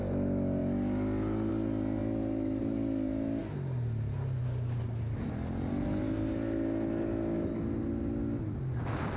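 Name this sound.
ATV engine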